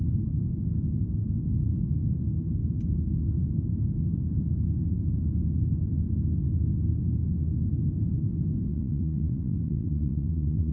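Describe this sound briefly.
Steady low rumble of a Boeing 737-800's cabin in flight, heard inside the cabin over the wing: the CFM56-7B engines and rushing airflow.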